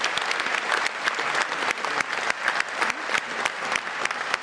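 A large audience applauding: many hands clapping in a dense, steady stream.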